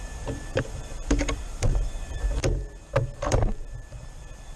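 A series of sharp mechanical clicks and knocks, some in quick pairs, from a Benjamin Kratos .25 cal PCP pellet rifle's side lever and magazine being worked while a magazine problem is cleared, over a steady low rumble.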